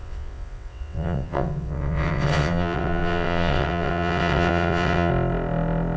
cricket outside, exercising creaking with wooden doors inside